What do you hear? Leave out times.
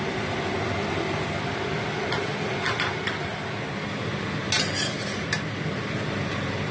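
Metal utensil clinking and scraping against a stainless steel wok and plate as cooked napa cabbage is served out, over a steady hum.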